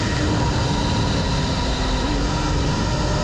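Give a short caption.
Kawasaki ZX-6R's 636cc inline-four engine pulling the bike along at speed.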